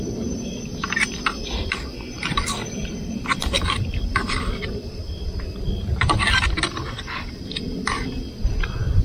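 Fork scraping and clinking against a metal tin of rice in irregular short strokes while a person eats, with chewing between strokes.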